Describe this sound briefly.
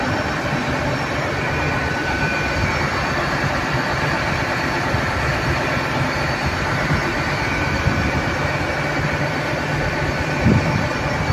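LNER Azuma Class 800 train standing at the platform, its underfloor equipment giving a steady low hum with a faint high whine.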